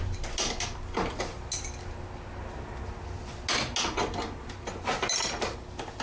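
Steel wrenches clinking and clicking against a foot peg bolt and nylon lock nut as an adjustable wrench and a 10 mm wrench tighten them. The clicks are scattered: a few in the first two seconds, then small clusters about four and five and a half seconds in.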